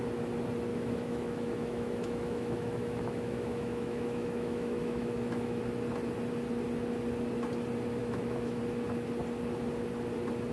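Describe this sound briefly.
Steady machinery hum aboard ship.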